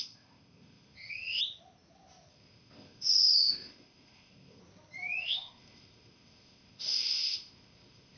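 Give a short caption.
Oriental magpie-robin calling.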